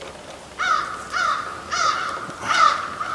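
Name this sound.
bird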